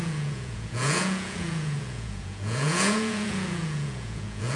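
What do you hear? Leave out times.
Nissan 370Z's 3.7-litre V6 idling.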